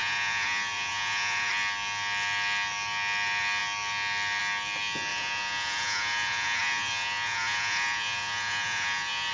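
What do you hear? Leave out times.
Electric hair clippers switched on and buzzing steadily.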